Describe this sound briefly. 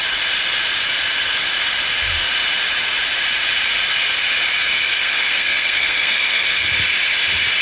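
Snowmaking guns hissing steadily as they spray snow, growing slowly louder, with a few soft low thumps along the way.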